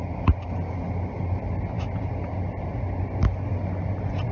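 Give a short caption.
Car driving at road speed, heard from inside the cabin: a steady low road and engine rumble.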